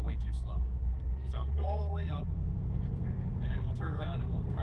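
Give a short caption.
LS1 V8 of a swapped BMW E36, heard from inside the cabin, running at low revs with a steady deep drone.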